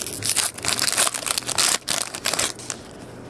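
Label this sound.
card pack wrapper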